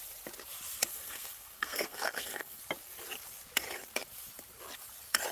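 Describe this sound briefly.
Curry frying in an iron kadai over a wood fire, with a ladle stirring and scraping the pan in short uneven strokes.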